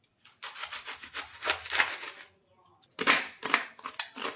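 Kitchen knife cutting a head of cabbage on a plastic chopping board. It starts with one long slicing cut of about two seconds, and near the end comes a run of quick chops, about three a second, as the cabbage is shredded.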